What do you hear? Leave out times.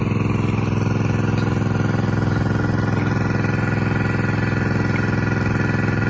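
Small engine driving a water pump, running steadily at a constant speed.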